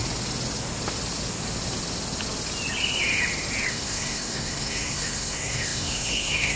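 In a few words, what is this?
forest ambience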